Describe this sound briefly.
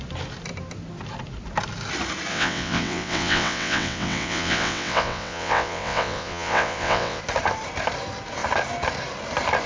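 Hand-cranked plastic spiralizer turning a cucumber against its blade, cutting it into noodles.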